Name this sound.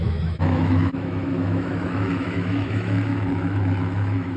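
monster truck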